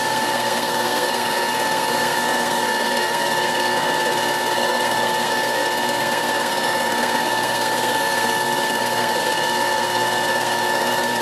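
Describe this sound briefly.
Film projector running: a steady mechanical whir and rattle with a constant hum, unchanging throughout.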